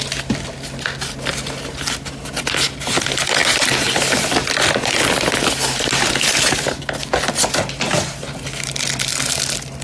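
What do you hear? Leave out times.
A USPS Priority Mail envelope being torn open by hand, with uneven tearing and rustling of paper and a few sharper rips.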